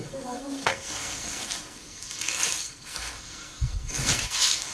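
Uncooked rice scooped by hand and dropped into steel plates: a soft hiss of falling grains on metal, loudest about four seconds in, with a few low knocks.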